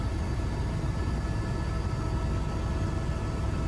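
Helicopter in flight heard from inside the cabin: a steady low rumble with a flutter at the bottom and a few constant high whining tones above it.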